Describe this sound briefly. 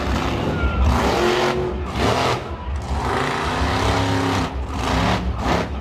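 Devastator monster truck's supercharged V8 revving hard again and again, its pitch rising and falling over a heavy low rumble.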